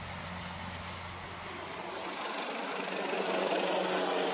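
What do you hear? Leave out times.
Eurocopter EC725 helicopter hovering and flying, its rotor and twin turboshaft engines running with a steady high turbine whine.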